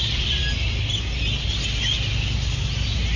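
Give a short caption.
Grey-headed flying fox colony at its roost calling: a continuous mass of overlapping high squeaks and chatters, over a steady low rumble.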